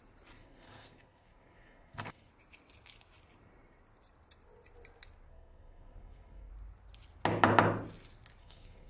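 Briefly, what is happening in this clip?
Small hand tools working an old WW2-era Japanese lighter.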